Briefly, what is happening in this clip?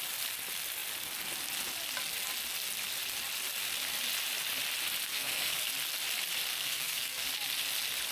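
A large wide pan of shengjian buns (chive-and-vermicelli filling) and flat pan-fried meat dumplings sizzling in oil, a steady continuous hiss.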